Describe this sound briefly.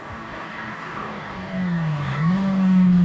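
Racing touring car engines at full throttle, working up through the gears with a step in pitch at each shift. There are three loud runs.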